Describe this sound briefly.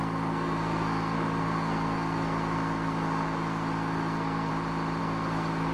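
Detroit diesel engine powering a circle sawmill, running steadily at speed.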